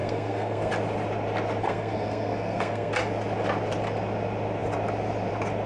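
A microphone's clear plastic packaging being handled, giving scattered light clicks and crackles, the loudest two close together near the end. Under them runs a steady low hum and hiss.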